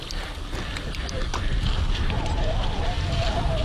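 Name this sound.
wind noise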